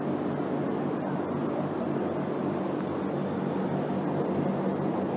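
Truck engine running at idle: a steady low hum that does not change.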